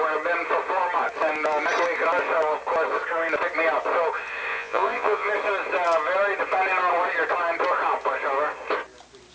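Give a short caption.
Speech coming over a ham radio link through the station's loudspeaker.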